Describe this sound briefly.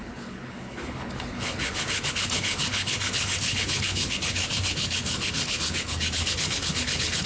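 Small metal pin plate rubbed rapidly back and forth on 600-grit wet-or-dry sandpaper laid flat on a bench, sanding off corrosion.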